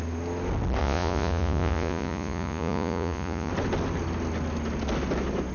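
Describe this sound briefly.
Mazda Miata's four-cylinder engine and exhaust heard from the open cockpit while driving, with a new muffler fitted and an exhaust leak at the resonator that is patched but still leaking.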